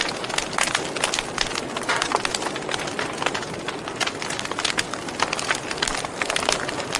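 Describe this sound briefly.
Wood fire crackling in a fireplace: irregular sharp pops and snaps over a soft hiss of burning.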